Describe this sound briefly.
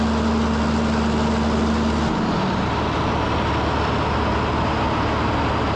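Peterbilt cabover semi truck's Caterpillar diesel engine running steadily under way, with road noise.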